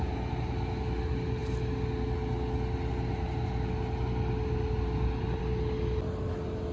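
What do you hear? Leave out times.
Harvest machinery running steadily, a continuous engine-like drone with a steady hum over a low rumble.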